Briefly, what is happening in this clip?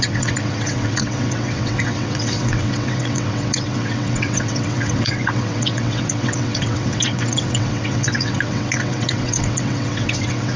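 Cat chewing and lapping juicy roast beef from a bowl: faint, irregular wet clicks and smacks, over a steady low hum.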